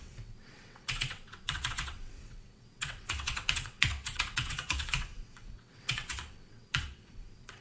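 Typing on a computer keyboard: quick runs of keystrokes in several short bursts with brief pauses between them.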